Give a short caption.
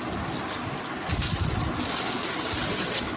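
Plastic packaging crinkling as it is handled: a clear plastic polybag holding clothes and a torn plastic courier mailer, over a steady background hiss.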